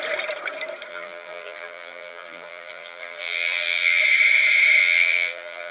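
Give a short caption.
Scuba regulator breathing heard underwater.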